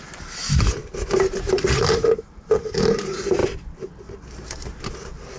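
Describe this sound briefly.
Rubber steering rack boot on a VW Crafter being worked back over the inner track rod end by gloved hands.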